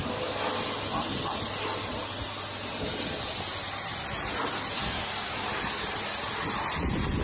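Pressure washer jet spraying onto mossy stone paving, a steady hiss that grows louder near the end.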